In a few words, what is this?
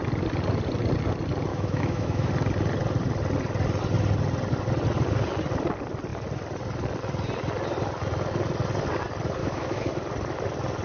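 engine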